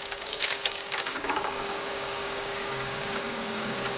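Light rustling and clicking of trading cards being handled, dying away after about a second and a half into quiet room tone with a faint steady hum.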